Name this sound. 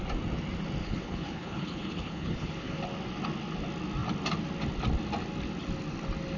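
excavator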